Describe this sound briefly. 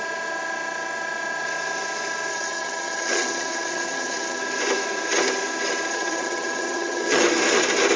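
Denford Orac CNC lathe running with a steady machine whine as a narrow HSS parting blade cuts cooling fins into a spinning EN16T steel cylinder. A low hum comes and goes several times, and bursts of louder cutting noise come several times.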